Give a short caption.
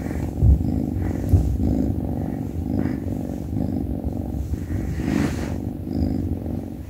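Oriental kitten purring steadily while being stroked, a continuous low rumble with a faint even pulse.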